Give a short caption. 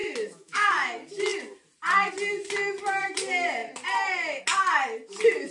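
Young children's high voices chattering and calling out excitedly, mixed with many sharp hand claps and slaps from a hand-clapping game.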